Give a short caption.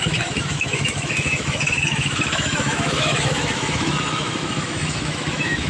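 Motorcycle engine running steadily while riding down a street.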